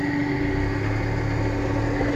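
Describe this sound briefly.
Car engine running steadily at low speed, heard from inside the cabin, with a steady hum and scattered light clicks.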